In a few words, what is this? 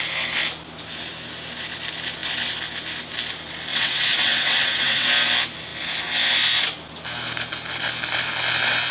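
TIG welder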